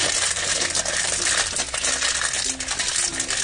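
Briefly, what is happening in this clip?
Plastic blind-bag packaging and the clear plastic wrapper inside it crinkling as they are torn open and worked off a small toy figure.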